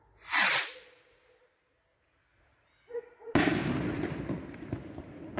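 Hand-launched firework rocket whooshing away with a hiss that falls in pitch, then about three seconds later its charge bursting in a loud bang that rolls on and slowly fades.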